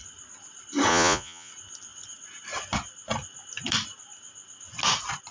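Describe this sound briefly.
FEEO 63 A two-pole dual-power automatic transfer switch worked by hand: its rotary handle is turned and the changeover mechanism snaps its breakers over, giving about a dozen sharp clicks and knocks at irregular intervals, with handling of the plastic case. A steady faint high-pitched tone runs underneath.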